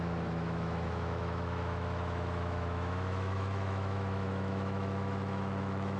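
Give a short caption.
Paramotor engine and propeller running in flight.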